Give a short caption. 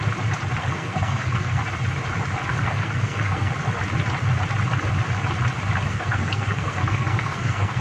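Pan of chicken-feet and vegetable soup boiling on a gas stove: a steady bubbling, crackling hiss with faint scattered pops.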